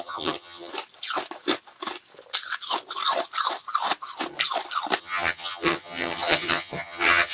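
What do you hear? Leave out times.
Close-miked crunching of frosty balloon ice being bitten and chewed.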